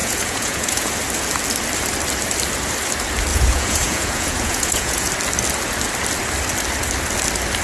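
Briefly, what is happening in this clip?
Steady rain falling.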